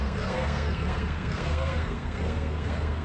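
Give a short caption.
Motor vehicle on the move: a steady low engine hum and road noise, with a wavering tone that rises and falls over and over.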